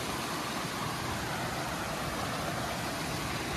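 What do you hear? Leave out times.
A small cascade of water splashing steadily down over boulders.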